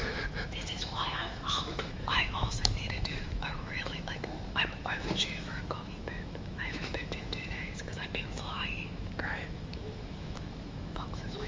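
A man and a woman whispering to each other in short, quick exchanges.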